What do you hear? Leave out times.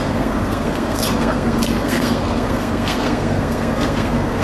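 A person chewing a soft Peking duck pancake wrap, with small wet mouth clicks and smacks scattered throughout, over a steady low hum.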